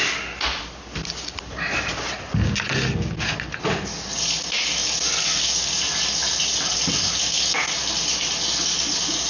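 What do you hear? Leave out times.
Kitchen faucet running steadily into a sink while hands wash under the stream.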